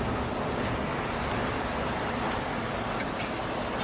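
Articulated lorry (tractor unit pulling a box trailer) driving slowly past: a loud, steady rumble of engine and road noise.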